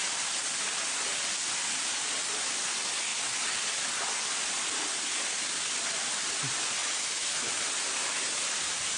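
Underground waterfall in a limestone cave, water falling steadily into a pool with an even rushing hiss.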